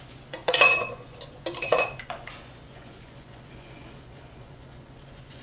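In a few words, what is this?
spatula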